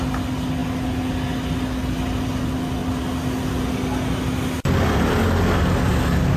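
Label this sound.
road traffic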